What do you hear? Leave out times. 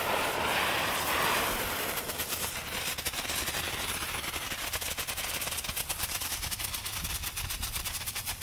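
Three strobe fireworks burning together: a hissing flare as they light.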